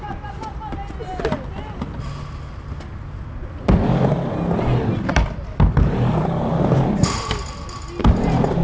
half pipe im park
ein skater in der half pipe, im friedrichshain-park
11.01.2008 16:00
Berlin, Germany